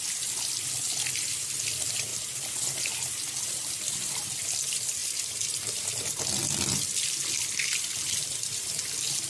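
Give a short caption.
Kitchen tap running in a steady stream into a stainless steel sink, splashing over duck eggs in a plastic colander as they are rinsed by hand, with a few louder splashes now and then.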